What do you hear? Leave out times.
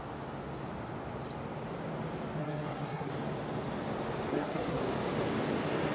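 Traffic passing on a town street.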